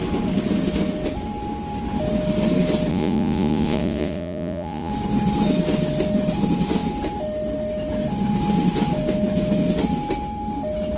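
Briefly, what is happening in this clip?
A train rolling past.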